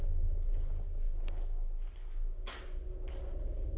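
Footsteps on a debris-strewn floor over a steady low rumble, with a few short crunches; the sharpest comes a little under three seconds in.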